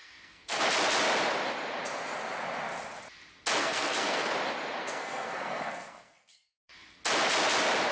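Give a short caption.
AK-47 rifle fire at bullet-resistant glass.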